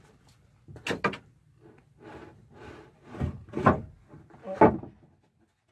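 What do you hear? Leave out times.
Wooden boards being shifted and set down in an attic.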